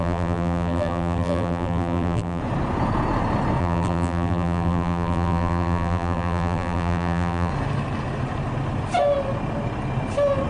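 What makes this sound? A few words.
semi truck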